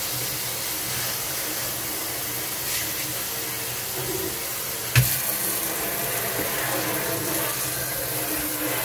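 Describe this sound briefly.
Kitchen tap running into a sink, a steady rush of water, with a few knocks of dishes or pots.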